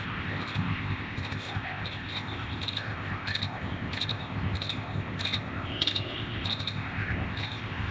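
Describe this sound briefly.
Outdoor park ambience: a steady rushing background noise with small birds chirping.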